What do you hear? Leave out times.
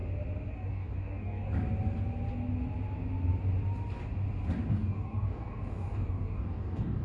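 Inside a Toei 5500 series subway car pulling away from a station: after a steady low hum and a couple of knocks.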